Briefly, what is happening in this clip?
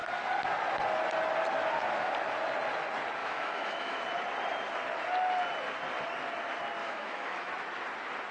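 Applause from a large audience filling an auditorium, starting just after the speaker is called to the stage.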